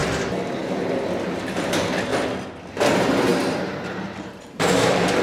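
Heavy steel workshop cabinets being pushed across a painted concrete floor, a grinding, scraping rumble. Fresh pushes start about 3 seconds in and again near 5 seconds, each fading as the cabinet settles into place.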